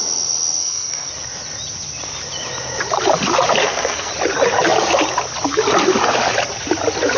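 Canoe being paddled: water splashing and trickling in irregular strokes, starting about three seconds in. Before that there is a steady high insect chirring that fades out.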